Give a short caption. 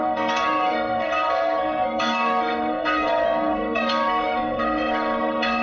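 Three church bells swinging together in a wooden bell frame, heard up close inside the belfry, ringing a continuous full peal of overlapping strokes.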